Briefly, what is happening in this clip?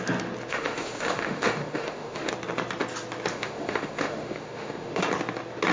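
Thin plastic drink bottle being handled.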